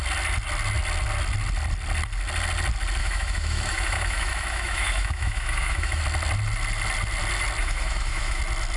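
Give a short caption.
A 31 hp Mudbuddy Hyperdrive surface-drive mud motor runs steadily, pushing a jon boat along, with a heavy low rumble. A few short knocks stand out above it.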